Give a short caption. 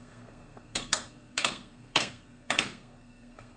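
Finger snapping in a steady rhythm: four evenly spaced pairs of sharp snaps.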